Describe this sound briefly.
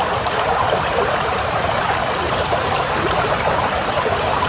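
Shallow, rocky creek running over stones: a low, steady rush of water with fine ripples.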